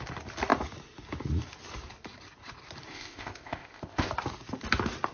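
Stiff paper shopping bag crinkling and rustling in the hands as it is pulled at to open it, with scattered small crackles and taps that get busier near the end.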